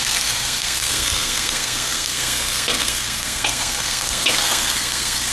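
Strips of beaver meat sizzling in oil on a hot flat-top griddle. A few light clicks and scrapes from a knife and fork against the griddle plate come in the second half.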